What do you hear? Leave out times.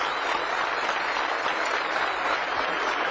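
A large crowd applauding: dense, steady clapping that goes on without a break.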